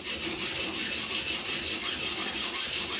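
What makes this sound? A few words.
sharpening stone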